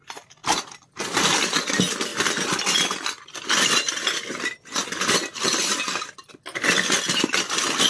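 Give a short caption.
Miniature steel toy pots, pans and utensils, mixed with small plastic pieces, clinking and rattling against each other as hands rummage through a plastic crate of them.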